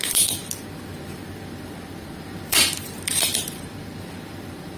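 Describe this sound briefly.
Spring-loaded desoldering pump (solder sucker) being fired and re-cocked while clearing solder from an IC's pins.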